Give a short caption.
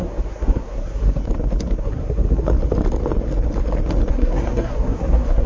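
Wind buffeting a handlebar-mounted GoPro as a mountain bike rolls over a rough stony gravel track, with the tyres crunching over loose stones and frequent clicks and rattles from the bike.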